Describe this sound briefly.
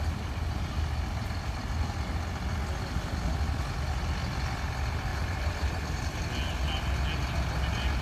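Large Allis-Chalmers tractor's engine running at low speed as it drives slowly past close by: a steady, deep rumble.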